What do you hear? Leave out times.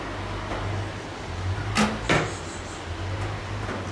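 A longbow shot.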